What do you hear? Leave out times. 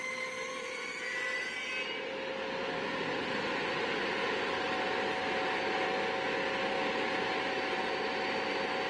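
Circular saw running continuously as it is pushed along a rail guide, cutting a shallow groove into a wooden tabletop blank. The blade is lowered only a fraction of an inch per pass.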